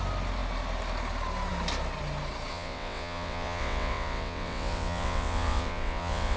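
Wheel loader's diesel engine running under load as it hoists a ditched truck by a chain from its bucket. It is a steady low rumble with a thin whine over it, and a sharp click about one and a half seconds in.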